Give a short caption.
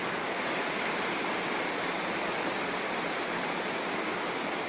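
Steady, unbroken rushing of running water, an even hiss with no pauses or separate events.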